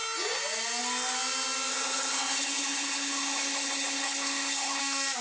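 Twin small electric motors from a toy RC helicopter, driving 2.5-inch plastic propellers, spin up to a steady high whine. They hold it for about five seconds, then wind down near the end.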